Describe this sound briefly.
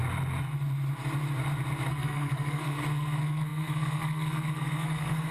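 Formula Basic single-seater race car's engine running hard at racing speed, heard from the car itself.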